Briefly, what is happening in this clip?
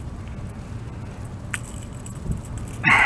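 Steady low rush of river water flowing.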